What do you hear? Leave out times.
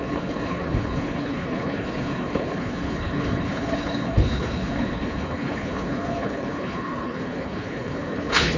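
New York City subway car running through a tunnel, heard from inside the car: a steady rumble of wheels on rails with faint whining tones and a couple of knocks.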